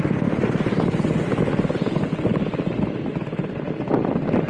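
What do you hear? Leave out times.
Steady rumble of a moving vehicle's engine and road noise, with wind buffeting the microphone.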